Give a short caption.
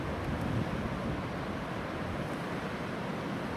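Steady rush of river water.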